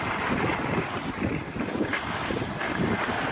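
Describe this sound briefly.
Wind rushing over the microphone of a camera carried by a downhill skier, mixed with the hiss of skis sliding on groomed snow.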